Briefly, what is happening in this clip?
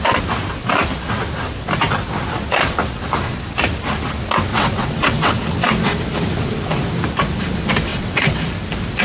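Scissors cutting through a sheet of origami paper.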